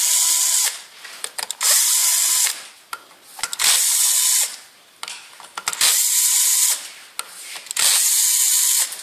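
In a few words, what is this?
ratchet wrench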